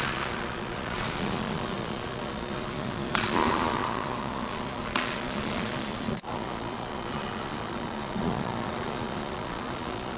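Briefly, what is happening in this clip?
Plastic hockey sticks knocking a tennis ball and tapping the court floor.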